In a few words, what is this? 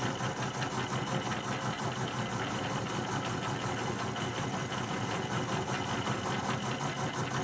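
milling machine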